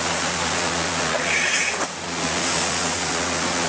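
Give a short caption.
Motorboat engine droning steadily under loud rushing and splashing of water from the boat's wake and spray.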